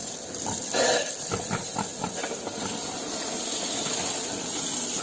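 Steady hiss of water spraying over a pen of pigs, with a few short noises mixed in around half a second in.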